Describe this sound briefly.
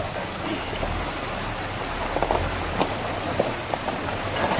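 Off-road 4x4 crawling slowly over icy rocks: the chained rear tyres crunch and clatter on ice and stone over a steady crackling hiss.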